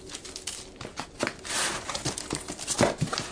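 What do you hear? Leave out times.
Paper and cardboard rustling and scraping as they are handled.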